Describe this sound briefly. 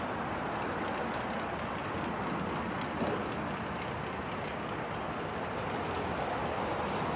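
City street traffic: cars, pickup trucks and buses passing, a steady wash of engine and road noise.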